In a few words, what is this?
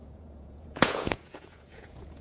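shotgun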